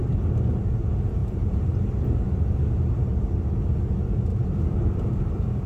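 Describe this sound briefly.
Steady low rumble of a vehicle driving at road speed, heard from inside the cabin: tyre and engine noise with no change in pace.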